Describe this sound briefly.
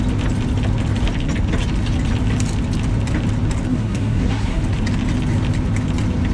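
Caterpillar excavator's diesel engine running steadily, heard from inside the cab, as the bucket scoops, dumps and spreads driveway gravel. The rock clatters in many small clicks.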